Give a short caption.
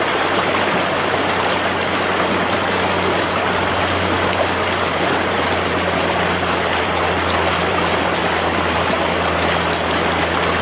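Small shallow creek rushing over rocks: a steady, even sound of running water.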